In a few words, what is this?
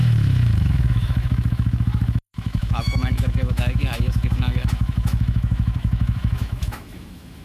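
motorcycle engine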